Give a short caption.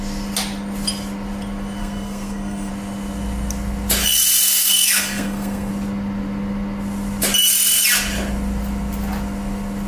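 1500 W handheld fiber laser welder firing on 3.8 mm carbon steel: two short bursts.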